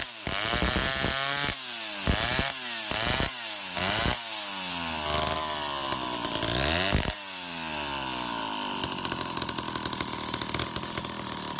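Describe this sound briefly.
Stihl two-stroke chainsaw cutting a log, its engine revving up and down over and over in short bursts.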